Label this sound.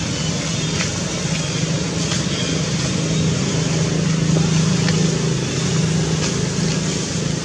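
engine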